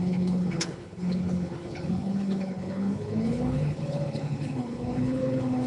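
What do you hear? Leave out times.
A machine's engine running and changing speed, its pitch gliding up and down with brief dips, with scattered sharp clicks.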